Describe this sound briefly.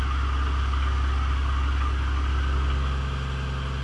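Dive boat's engine running steadily under way.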